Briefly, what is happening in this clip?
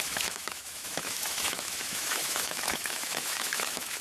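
Heavy rain falling steadily, a dense hiss with many sharp individual drop hits.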